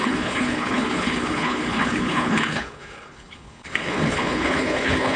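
Casdon toy washing machine's small electric motor turning the drum with a steady whirring hum. The hum cuts out for about a second, about two and a half seconds in, then starts again.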